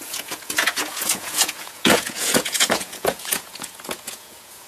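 Running footsteps on stone paving: a quick, irregular run of sharp steps that fades away near the end.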